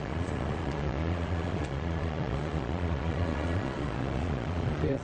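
Handling noise on a clip-on wireless microphone as it is unclipped from a shirt and moved by hand: a steady, loud rubbing rumble, deepest in the low end.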